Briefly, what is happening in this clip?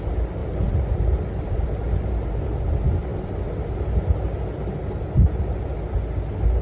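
Steady low rumbling background noise with a few soft thumps.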